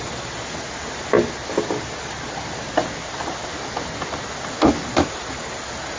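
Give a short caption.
A few scattered sharp knocks and clicks over a faint steady hiss.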